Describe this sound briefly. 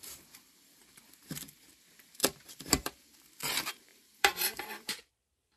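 Knife cutting through the crisp baked crust of layered cheese buns in a metal baking tray.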